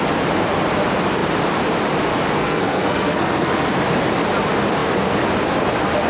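Flash floodwater rushing over the ground: a loud, steady, unbroken rush of water.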